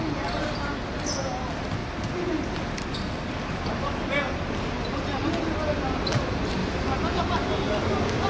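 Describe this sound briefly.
Players shouting and calling to each other during a football match, with a few sharp knocks of the ball being kicked over a steady low background hum.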